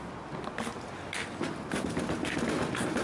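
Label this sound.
taps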